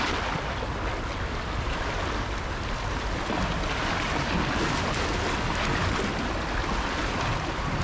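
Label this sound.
waves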